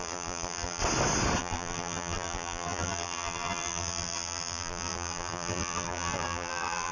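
Glock pistol firing two strings of rapid shots, one near the start and another about five seconds in, through an overloaded camera microphone that blurs the shots into a constant loud noise.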